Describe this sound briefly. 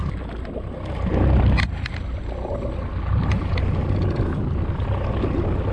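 Wind buffeting the microphone over open water and waves around a small boat, with a steady low rumble.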